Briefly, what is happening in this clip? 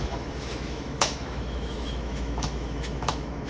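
Sleeved trading cards being moved and set down on playmats: a few scattered light clicks and taps.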